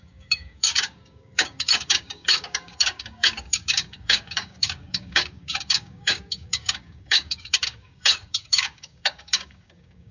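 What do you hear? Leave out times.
Ratchet wrench clicking in fast runs as a nut on a lower suspension bolt is spun loose.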